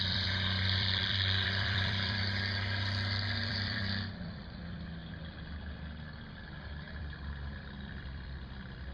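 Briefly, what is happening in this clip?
GM Futurliner's engine pulling away at low speed.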